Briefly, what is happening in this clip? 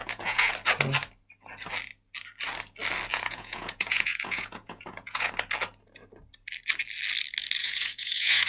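Latex modelling balloon being twisted and worked in the hands: irregular spurts of rubbing and creaking of the rubber, with short pauses, as small bubbles are twisted off.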